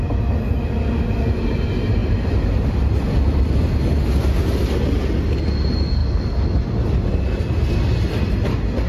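Container freight train rolling past close by: steady rumble and clatter of steel wheels on the rails and the well cars, with faint high wheel squeals now and then, one about five and a half seconds in.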